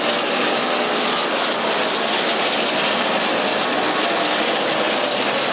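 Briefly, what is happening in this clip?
A field of NASCAR Sprint Cup stock cars' V8 engines running at speed around an oval. The blended engine noise is loud and steady, with pitches drifting up and down as cars go past.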